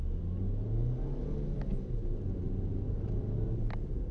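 Car engine and road rumble heard from inside the cabin as the car pulls away. The engine note rises over the first second and a half, then holds steady. Two light clicks come about two and four seconds in.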